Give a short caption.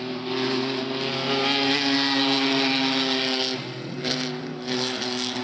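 Rally car's engine passing at speed, its note loud and steady.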